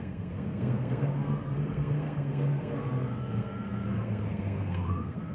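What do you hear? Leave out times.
Fire engine's engine running as the truck turns out on an emergency call.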